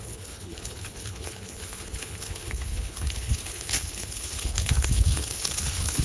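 Lamb frying in a pan, sizzling with a fine crackle that grows louder over the last couple of seconds. There are a few low bumps along the way.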